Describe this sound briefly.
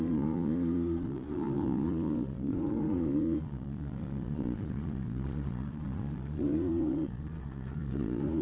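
KTM XC-W dirt bike engine being ridden off-road, revving up and down again and again as the throttle is worked.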